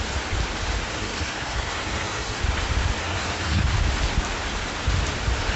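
Steady rain falling, heard as an even hiss, with occasional soft low bumps.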